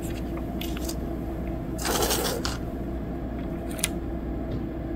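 Thin clear plastic PET sticker film crinkling and rustling as it is peeled and handled, loudest for about half a second around two seconds in, with a few light ticks. A low steady hum underneath.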